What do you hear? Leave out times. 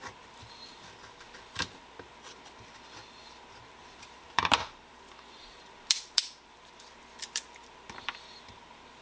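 Kitchen knife shaving dried sassafras root into curls, each stroke a short, crisp cut.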